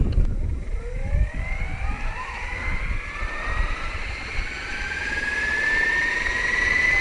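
Electric RC helicopter spooling up on the ground: the motor and gear whine climbs steadily in pitch as the main rotor speeds up to hover speed.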